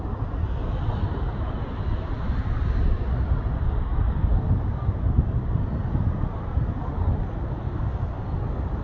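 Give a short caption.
City street ambience: road traffic running past in a steady rumble.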